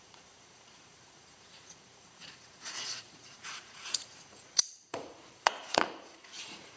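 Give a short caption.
Small metal parts of a pocket knife, its stainless steel scales and brass pins, clicking and clattering as they are handled.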